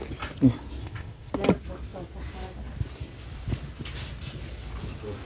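A few short, wordless voice sounds, with light clicks and rustling in between, over a steady low hum.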